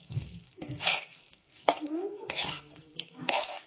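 A metal spoon scraping thick okra curry out of a metal pan onto a steel platter, in three scrapes.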